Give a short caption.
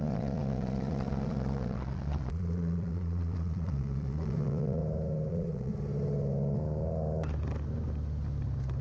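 Moca 1.8 dune buggy's engine running under load, its pitch rising and falling as the throttle is worked.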